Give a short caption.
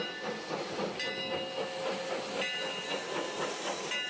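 Wood-burning 4-4-0 steam locomotive Eureka & Palisade No. 4 working hard upgrade, its exhaust chuffing steadily.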